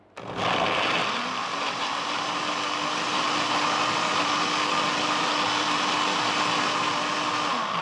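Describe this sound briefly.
Electric mixer grinder running, blending dates and milk into a paste.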